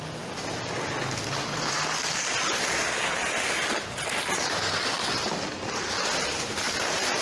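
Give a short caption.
Plastic stretch wrap crinkling and rustling as it is pulled off by hand and bunched up, in irregular swells.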